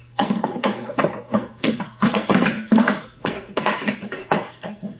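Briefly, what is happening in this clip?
Metal pipe and its fittings clicking and knocking against the plastic housing of an SLE 6000 ventilator as it is fitted back into place.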